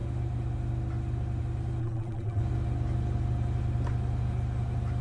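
Steady low background hum with a few faint steady tones above it, unchanging throughout; a faint short tick about four seconds in.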